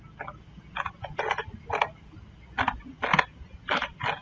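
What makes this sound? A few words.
computer clicks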